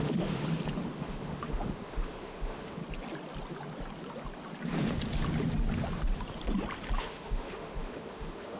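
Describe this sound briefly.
Swift river current running over a shallow gravel bank, with wind on the microphone and a few short handling knocks from the rod and reel.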